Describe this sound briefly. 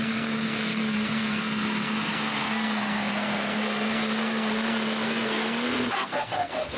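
Pro Stock pulling tractor's turbocharged diesel engine running steadily at the line.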